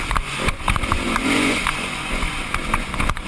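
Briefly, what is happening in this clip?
Dirt bike engine running under the rider, its revs rising and falling repeatedly as the throttle is worked over a rough trail, with frequent clatter and knocks from the bike bouncing over stones.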